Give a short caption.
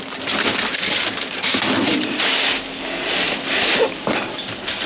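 Rummaging through discarded items in a dumpster: irregular knocks, clatters and rustling as things are moved and handled.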